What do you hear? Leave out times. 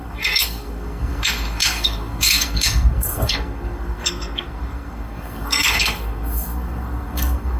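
Metal wrenches clicking and clinking on the bolts of a 2011 Ford F-150's front brake caliper as they are turned and handled: many sharp, irregular clicks, bunched in a few clusters.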